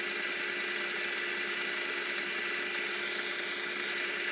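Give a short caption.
Home-built belt-driven metal lathe running steadily with a constant whine while its cutter takes a fairly heavy cut in cast aluminium.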